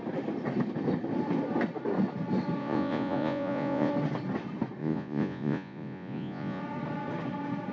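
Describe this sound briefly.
An Indian Railways electric passenger train running along the track.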